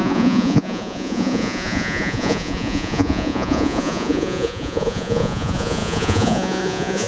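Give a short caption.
Enduro dirt bike engines revving up and down under load as the bikes clamber over logs and through mud, with several bikes running at once in places.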